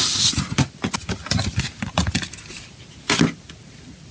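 A CD and a cardboard digipak being handled: a papery scraping as the disc goes into the sleeve, then a run of light clicks and taps, and a sharp double knock about three seconds in as the closed case comes down on the table.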